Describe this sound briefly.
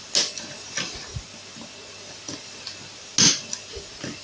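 Lock pick and tension wrench working the pins of a brass Arrone cylinder lock: scattered small metallic clicks and taps at an irregular pace, with quicker clusters of clicks a few times.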